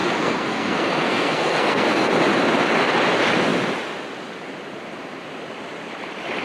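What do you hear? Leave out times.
Ocean surf breaking and washing up a beach.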